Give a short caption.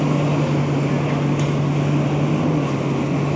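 Komatsu hydraulic excavator's diesel engine running steadily with a constant low hum, over a broad wash of street and site noise.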